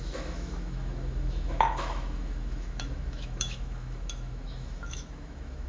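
A metal spoon knocking and clinking against a bowl and a drinking glass while hot water is spooned into oatmeal and stirred: one sharper knock about one and a half seconds in, then several light clinks spaced under a second apart.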